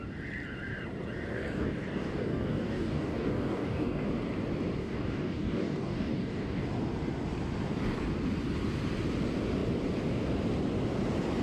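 Surf breaking and washing up a sand beach: a steady, low, loud roar.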